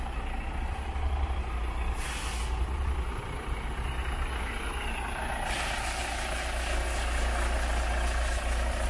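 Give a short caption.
Vehicle noise.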